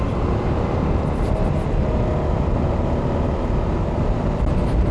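Honda Forza 250 (MF17) scooter riding at a steady pace: a low, even rumble of engine, wind and road noise with a faint steady hum.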